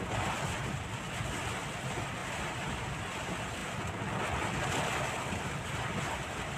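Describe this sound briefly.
Heavy rain drumming on a car's roof and windshield, heard from inside the moving car: a steady, dense hiss with brief swells, over the low rumble of the car.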